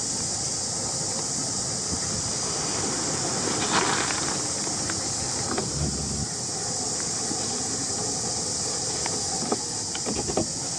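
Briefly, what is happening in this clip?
Steady high-pitched drone of insects.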